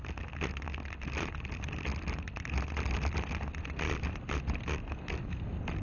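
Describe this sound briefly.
Wind rushing over the microphone of a camera on a moving bicycle, with a steady low road rumble and frequent short sharp clicks and knocks.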